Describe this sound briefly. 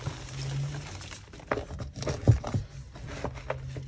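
Blocks of yellow gym chalk crushed and crumbled by hand into loose powder.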